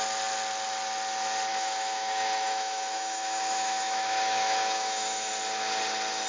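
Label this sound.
belt sander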